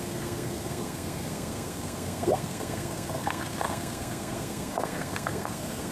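A hooked fish being pulled in by hand on the fishing line, heard as small splashes and clicks over a steady outdoor hiss. A short rising squeak comes about two seconds in, and the sharpest click about four and a half seconds in.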